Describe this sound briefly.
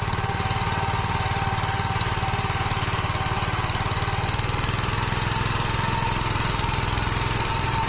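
MTZ-09N walk-behind tractor's single-cylinder petrol engine running steadily under load as it pulls its trailer along a dirt track, heard from the driver's seat close to the engine.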